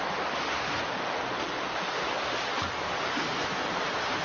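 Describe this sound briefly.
Continuous splashing and churning of water from several swimmers kicking and stroking through the lanes of an indoor swimming pool, a steady rushing noise.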